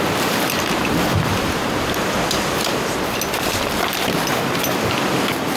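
Steady rush of sea surf and wind, with a few light clicks scattered through it.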